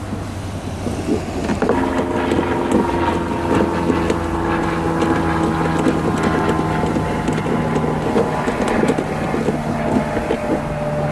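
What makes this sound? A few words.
engine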